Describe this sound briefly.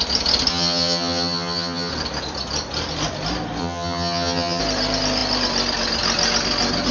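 GMC step-van ice cream truck engine idling steadily after a hard start, with a steady high whine over the low running note.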